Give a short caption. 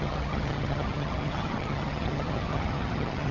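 Wind buffeting the microphone over a steady rushing hiss of water.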